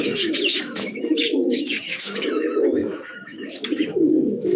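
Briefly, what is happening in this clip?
Domestic pigeons cooing steadily, overlapping one another, with higher bird chirps and a couple of sharp clicks.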